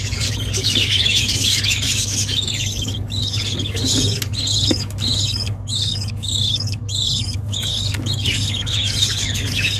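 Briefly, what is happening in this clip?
Budgerigar chicks begging in the nest while the hen feeds them.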